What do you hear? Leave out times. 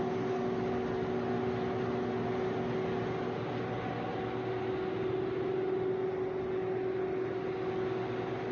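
Corn puffed snack extrusion line running: a steady, loud machinery noise from its electric motors, with several held hum tones over it.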